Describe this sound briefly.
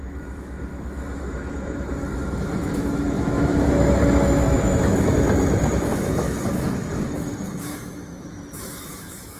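A Pacific National diesel locomotive hauling locomotive 8649 passes at speed.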